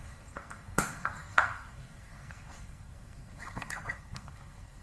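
Hand-held vacuum pump gun and plastic cupping cups clicking as a cup is fitted and pumped down onto the skin: two sharp clicks about a second in, then a quicker run of small clicks with a brief ring near the end.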